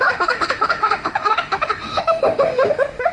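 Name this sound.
laughter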